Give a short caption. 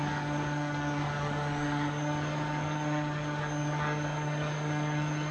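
Electric motor and propeller of a small R/C flying wing, heard from a camera mounted on the plane, running steadily in flight. It makes a constant droning whine whose pitch shifts slightly now and then with the throttle.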